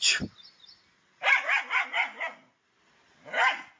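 Dog barking: a quick run of short yipping barks about one and a half seconds in, and a single bark near the end, after a sharp knock at the start.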